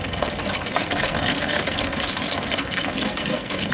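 A small metal whisk clicking rapidly against a glass bowl as it stirs a yogurt, egg and flour sauce, with water trickling in from a kettle.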